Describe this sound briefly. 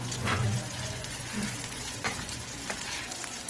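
Beaten egg mixed with tomato-chilli masala sizzling steadily in hot oil in a frying pan.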